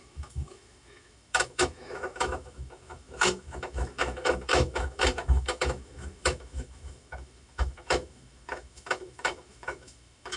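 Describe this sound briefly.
Small screws being driven by hand screwdriver into the front of a CD changer's disc tray: several bursts of quick, fine ticking as the screws turn.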